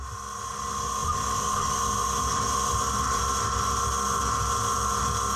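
CNC milling machine cutting a block with a large milling cutter under through-spindle coolant at about 300 psi: a steady whine from the spindle and cut over the hiss of the coolant spray, building over the first couple of seconds and then holding steady.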